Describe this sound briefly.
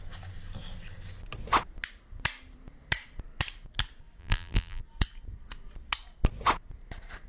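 Rubbing and scraping sounds of a dog being groomed: a towel rubbed over its fur and a toothbrush scrubbing its teeth, with many short clicks and scrapes.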